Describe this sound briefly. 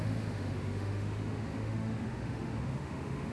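City street traffic.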